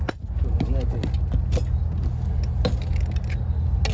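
Building-site background: a steady low rumble with a few sharp knocks, about a third of a second in and again near the end, and a faint distant voice.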